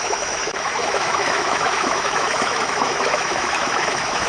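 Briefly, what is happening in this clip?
A stream running steadily.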